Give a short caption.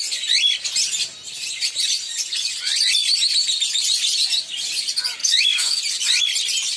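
A flock of cockatiels chirping and chattering, many short high calls overlapping without a break.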